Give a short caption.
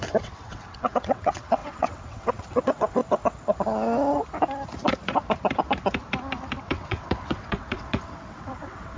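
Flock of chickens and a rooster clucking as they peck at scattered kitchen scraps.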